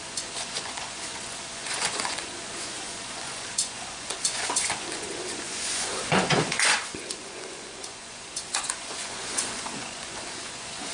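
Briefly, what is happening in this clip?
Apple being split in half by hand: faint clicks and creaks of the fruit under the thumbs.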